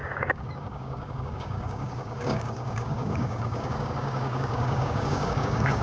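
Rescue boat's motor running at low speed, a steady low hum that grows slowly louder during a slow turn while pushing a sailboat into its slip.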